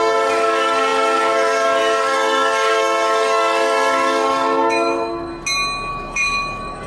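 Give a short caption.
Nathan P3 air horn on an EMD GP10 diesel locomotive sounding the grade-crossing signal.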